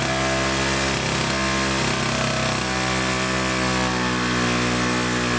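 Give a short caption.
Portable fire pump engine running hard under load, a steady note with strong harmonics.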